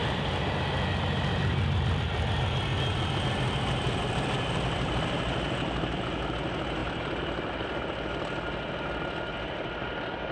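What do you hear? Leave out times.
Class 37 diesel locomotives' English Electric engines and the train's wheels running away along the line.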